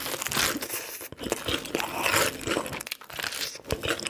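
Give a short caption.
Close-up ASMR eating sounds of crisp sauced fried chicken being bitten and chewed, the coating crunching and crackling.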